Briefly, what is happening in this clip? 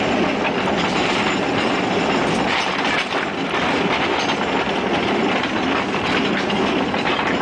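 A 1926 Whitcomb 4-ton storage battery mine locomotive and its car pulling away on narrow-gauge track.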